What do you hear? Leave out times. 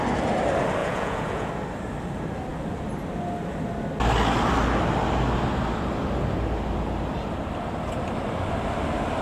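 Vehicle traffic passing, the noise swelling and fading as vehicles go by.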